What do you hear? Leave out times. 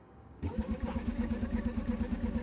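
A 2009 Smart Fortwo 451's 1.0-litre three-cylinder petrol engine being cranked by its starter in three attempts: a short one.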